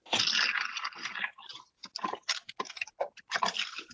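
Kitchen things being handled and moved about: a burst of rustling, then a run of sharp clicks and knocks, as of containers being shifted in a search for ingredients.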